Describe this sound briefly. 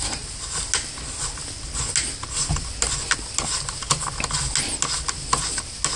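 Scattered light clicks and ticks, irregular and a dozen or so in all, from a small Torx screwdriver working a screw out of a chainsaw's plastic top cover.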